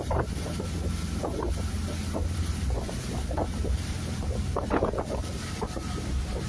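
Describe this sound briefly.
Motor yacht running at speed: a steady low drone from its engines, with wind buffeting the microphone and the rush of the churning wake.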